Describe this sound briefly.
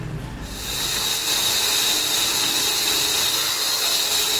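Woodworking machinery running steadily with a constant high hiss.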